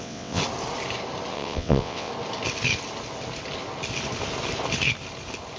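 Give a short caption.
Shark Navigator upright vacuum running steadily, with a few sharp crunches and knocks as it picks up debris.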